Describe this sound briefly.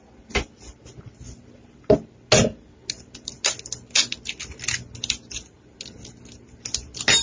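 Kitchen handling sounds while an egg is cracked into a plastic blender cup: scattered sharp taps and clicks.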